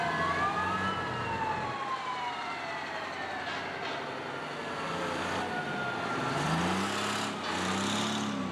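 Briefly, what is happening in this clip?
Antique fire trucks passing with sirens going.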